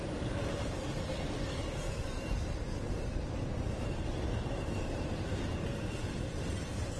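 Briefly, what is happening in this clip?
Freight cars of a CSX double-stack intermodal train rolling past: steady wheel-on-rail noise with clatter from the cars and a thin high wheel squeal running through it.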